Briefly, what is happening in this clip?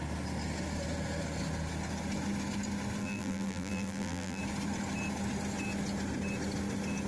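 Rice combine harvester running under load, its engine and threshing drum making a steady drone as it cuts and threshes standing rice.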